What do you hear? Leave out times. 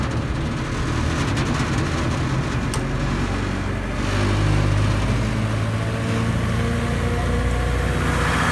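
A Cummins diesel engine on a 60 kW generator runs steadily.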